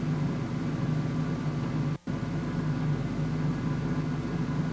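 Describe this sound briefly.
A steady low hum made of several held tones.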